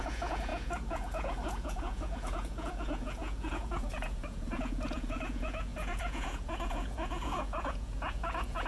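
Guinea pigs chewing romaine lettuce up close: a quick, continuous run of small crunching clicks.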